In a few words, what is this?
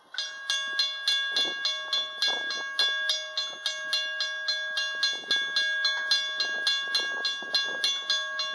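crossing bell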